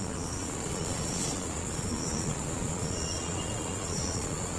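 Onion and ginger-garlic paste frying in oil in a kadai as it is stirred with a spoon, a faint even sizzle. Over it runs a steady high whine with a short high chirp about once a second.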